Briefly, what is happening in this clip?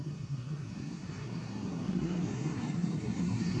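Airbus A319 jet engines spooling up for takeoff.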